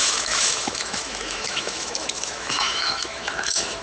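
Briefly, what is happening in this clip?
A child eating popcorn: irregular crunching and chewing close to the microphone.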